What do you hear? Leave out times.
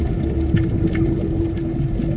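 Underwater ambience: a deep, steady rumble with a long drawn-out tone over it that slowly steps down in pitch.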